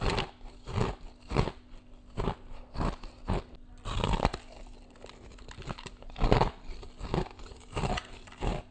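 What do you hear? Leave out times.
Biting and chewing of chunks of powdery freezer frost, close to a clip-on microphone.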